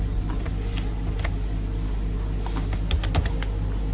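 Computer keyboard keys clicking in irregular, scattered strokes, with a steady low electrical hum underneath.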